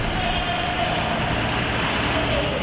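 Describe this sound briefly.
Turbocharged diesel super farm pulling tractor running hard under load, its engine pitch wavering up and down.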